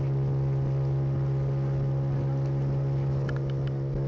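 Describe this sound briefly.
Motorboat engine running steadily at cruising speed, one even, unchanging drone, with water rushing past the hull underneath.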